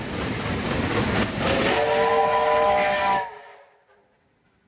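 Steam locomotive with loud steam hiss, and its whistle sounding a chord of several notes for about a second and a half, starting about two seconds in. All of it cuts off suddenly after about three and a half seconds.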